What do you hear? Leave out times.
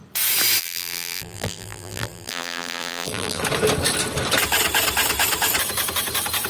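Matchstick factory machinery running.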